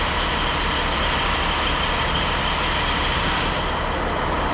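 A vehicle engine idling steadily, an even rumble with no change in speed.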